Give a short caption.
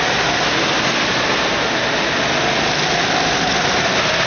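Small petrol go-kart engines running as several karts lap the track, the engine pitch rising and falling as they accelerate and pass.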